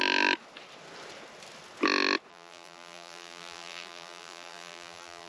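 A hand-held deer call blown twice to draw in a rutting buck: a longer steady buzzy call of nearly a second, then a shorter one about two seconds in.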